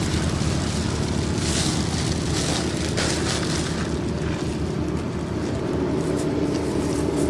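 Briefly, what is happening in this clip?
A motor running steadily with a low hum.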